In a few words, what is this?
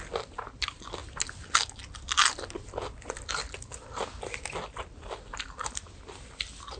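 chewing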